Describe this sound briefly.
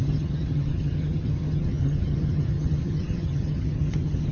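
Steady low rumble of a jet airliner's cabin on approach: engine and airflow noise heard from inside at a window seat.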